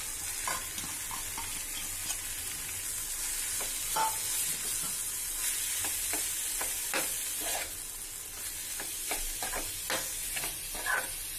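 Paneer and onion-tomato masala sizzling in a metal frying pan while being stirred with a metal spoon, which scrapes and clinks against the pan. Several sharp clinks stand out over the steady sizzle, the loudest in the second half.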